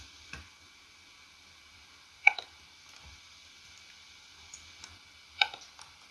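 A handful of faint, widely spaced clicks of computer keyboard keys, the clearest about two and a half seconds in, against near silence.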